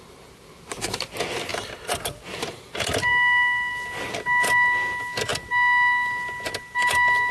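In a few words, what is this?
car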